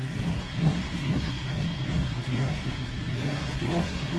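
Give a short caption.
Ducati 1199 Panigale's Superquadro L-twin engine idling cold through its Termignoni exhaust, warming up after a cold start.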